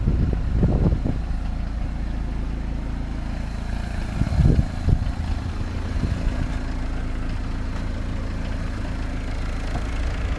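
1999 Peugeot 306 1.9 turbo diesel's four-cylinder engine idling steadily, with a few brief knocks early on and again about four seconds in.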